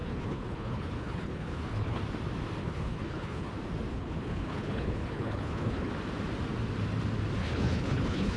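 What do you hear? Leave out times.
Ocean surf washing steadily, with wind noise on the microphone.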